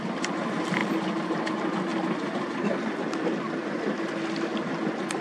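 A boat engine running with a steady hum, with scattered small clicks and knocks.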